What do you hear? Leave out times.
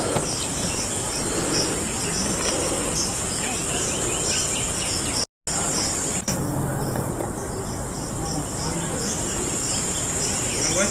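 Steady high-pitched insect chirring in a mango orchard.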